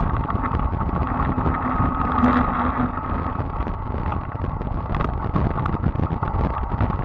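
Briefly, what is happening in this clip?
Fat-tyre e-bike riding a dirt trail: wind buffeting the camera microphone over tyre rumble, with a steady whine from the bike.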